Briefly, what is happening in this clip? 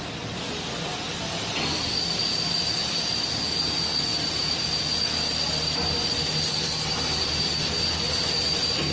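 Holytek PUR profile-wrapping machine running: a steady mechanical hum.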